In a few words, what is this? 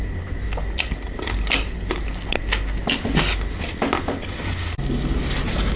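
chewing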